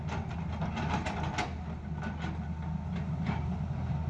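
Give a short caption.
Tata Hitachi crawler excavator's diesel engine running steadily under load, with irregular metallic clanks and rattles from the machine as it moves and works the ground.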